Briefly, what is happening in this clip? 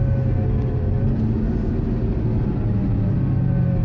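Mercedes-Benz Citaro bus's diesel engine running as the bus drives, heard from inside the passenger cabin. A whine rises and falls in pitch as the speed changes.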